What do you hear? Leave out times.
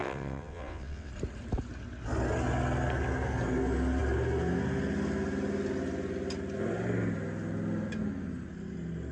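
4x4 vehicle engines running and revving, rising and falling in pitch again and again, with the sound changing abruptly several times as one clip cuts to the next.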